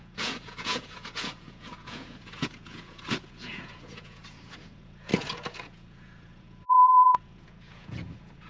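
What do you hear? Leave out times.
Snow being dug out from under a stuck Ford Bronco with a plastic shovel: a run of short scrapes and knocks.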